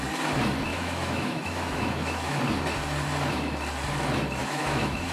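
Philips countertop blender running at full speed, grinding chopped green leaves in its jar; the motor hum wavers and dips every second or so as the contents churn around the blades.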